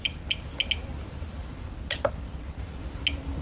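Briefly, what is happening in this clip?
Spektrum DX7s RC transmitter clicking as its scroll wheel is worked: a quick run of five short, sharp clicks.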